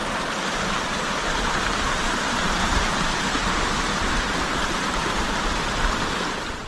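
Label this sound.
stream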